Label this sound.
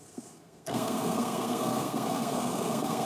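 food processor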